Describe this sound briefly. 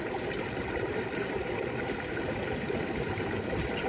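Steady ambience of moving water with a low rush, broken by a few faint clicks.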